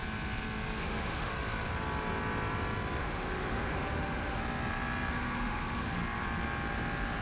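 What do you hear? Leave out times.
Ducati 959 Panigale's Superquadro V-twin pulling under way.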